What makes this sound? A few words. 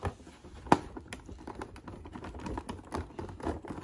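screwdriver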